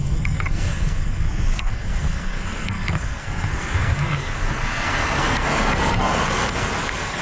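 Wind buffeting the microphone of a bike-mounted camera, with the rushing hiss of a gravel bike's tyres on damp asphalt. The rumble fades near the end as the bike slows.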